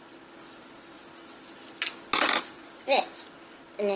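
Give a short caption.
Handling of cardboard craft pieces: a few light clicks.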